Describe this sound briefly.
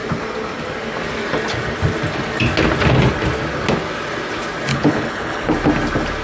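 Water running steadily from the inlet hose into the wash tub of a Giantex twin-tub portable washing machine as it fills.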